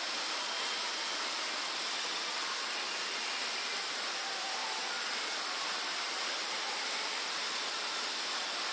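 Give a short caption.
Heavy rain on a building's roof, with water pouring through the leaking roof onto the floor: a loud, steady rushing hiss.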